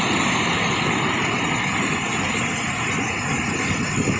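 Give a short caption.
Floodwater pouring over a stepped rock waterfall: a loud, steady rush of water.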